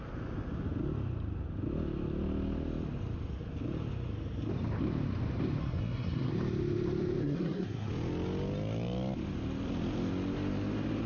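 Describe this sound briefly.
Crossfire 250 cc dirt bike engine running on an off-road ride.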